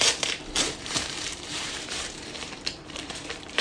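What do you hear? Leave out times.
Foil wrapper of a chocolate Easter egg crinkling and rustling as it is torn open and pulled apart by hand, in irregular crackles.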